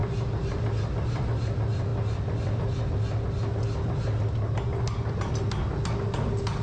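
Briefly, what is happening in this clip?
Forge-shop machinery running steadily: a constant low hum with a faint, regular ticking.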